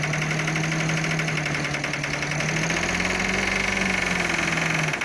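Dump truck's diesel engine running steadily with a fast, even knocking beat while the raised bed tips out its load of sand. Its pitch lifts slightly about three seconds in, then eases back, and the engine note drops away near the end.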